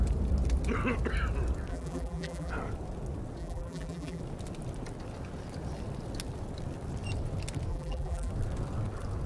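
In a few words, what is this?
wind and fire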